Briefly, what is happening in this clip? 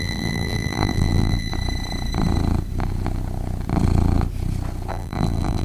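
A cat purring close to the microphone.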